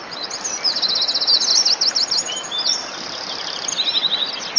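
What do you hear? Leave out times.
Several songbirds singing throughout: many high chirps and short, fast trills repeated again and again.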